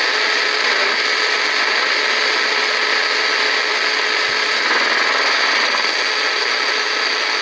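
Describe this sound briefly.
Shortwave static hissing from an Eton FR-250 radio's speaker as it is tuned between stations.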